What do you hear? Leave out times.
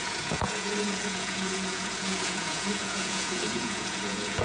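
A pot of tom yum with shrimp and crab cooking on the stove, giving a steady sizzling hiss.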